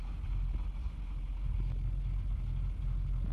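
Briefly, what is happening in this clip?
YuMZ-6 tractor's four-cylinder diesel running steadily while it works a round baler pressing hay, with irregular sharp knocks and clatter.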